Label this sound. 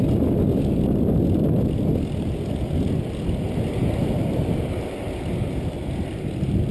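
bicycle riding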